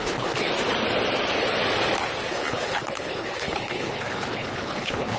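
A sheet of birch bark handled and bent in gloved hands, giving several short sharp crackles and clicks, the clearest about midway and near the end, over a steady rushing background.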